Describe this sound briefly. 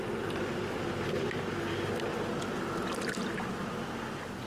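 Steady outdoor ambient hiss with a faint low hum, broken by a few small clicks and drip-like ticks.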